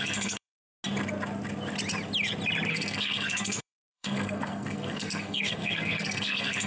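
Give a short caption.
A flock of budgerigars chirping and chattering, with quick squawks and warbles over a steady low hum.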